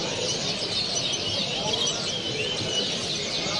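Many caged songbirds, the canaries, goldfinches and hybrids of a bird show, chirping and trilling at once in a steady, dense chorus.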